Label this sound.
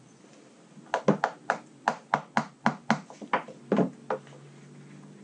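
scraping tool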